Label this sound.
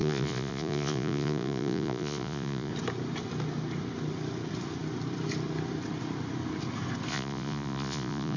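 engine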